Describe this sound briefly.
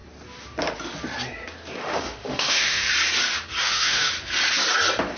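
Bread dough being shaped and scraped on a wooden work surface.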